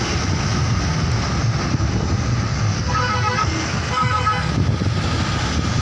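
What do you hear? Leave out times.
A motor vehicle on the move, with a steady low rumble of engine and road noise.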